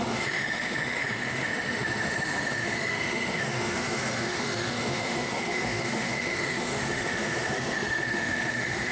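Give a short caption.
Laguna 1412 bandsaw cutting through a board.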